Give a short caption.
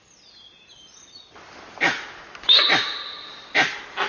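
Alarm calls of spotted deer, sambar and monkeys at a tiger.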